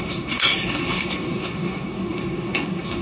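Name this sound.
fork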